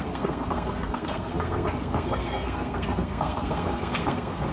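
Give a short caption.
Pot of crabs and vegetables in coconut milk simmering faintly on the stove.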